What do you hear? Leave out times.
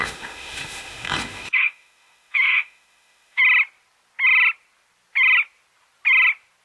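A series of animal sounds.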